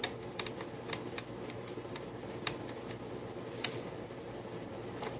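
Light, scattered clicks and taps, about eight in all, of a small screwdriver working the screws that hold a laptop hard drive in its drive bay, over a faint steady hum.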